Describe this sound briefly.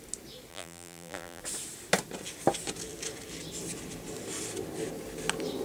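A scraper drawn across an engraved metal nail-stamping plate, scraping excess black nail polish off the image in several rasping strokes. Sharp clicks and taps come between the strokes.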